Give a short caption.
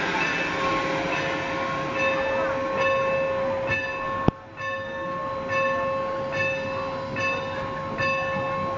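Norfolk & Western 4-8-0 steam locomotive No. 475 working close by.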